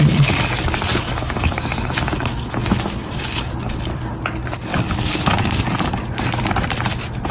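Crispy Fry breading mix being shaken from its plastic packet onto meat in a stainless steel bowl: a faint, steady patter of falling powder with crinkling of the packet. A brief low thump right at the start.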